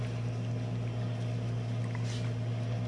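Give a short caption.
Steady low electrical hum with a few faint ticks.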